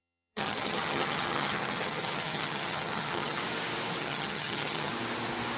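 Steady fan-like rushing noise with a faint hum, the room noise of a garage workshop, starting after a brief silence at the very beginning.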